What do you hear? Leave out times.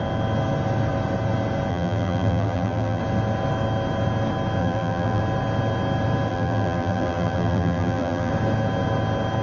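Helicopter in steady flight heard from inside the cabin: a loud, even low drone from the rotor with several steady high-pitched whines from the engine and drivetrain over it.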